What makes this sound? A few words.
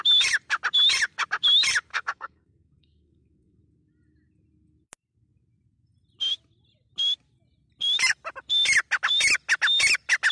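grey francolin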